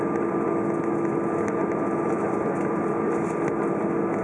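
Airbus A320 cabin noise while taxiing after landing: the engines drone steadily at taxi power, heard from inside the cabin, with a constant hum at one fixed pitch.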